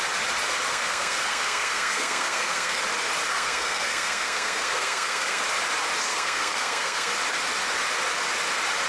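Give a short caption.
Light, soft rain falling steadily, an even hiss that never lets up.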